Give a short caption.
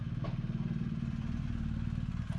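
BMW GS motorcycle's boxer-twin engine running steadily at low revs, with a fast even pulse.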